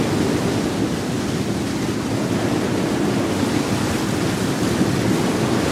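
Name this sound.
sea waves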